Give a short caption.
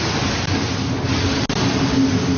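Steam-hauled passenger train running, heard from a carriage window as the locomotive's steam blows past: a loud steady rushing noise.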